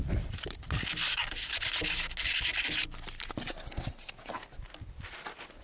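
A hand rubbing a sticker flat onto the surface of a sign, a fast run of scraping rubs for about two seconds that tail off into a few weaker strokes.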